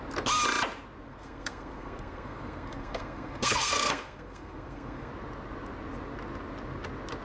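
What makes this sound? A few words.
power tool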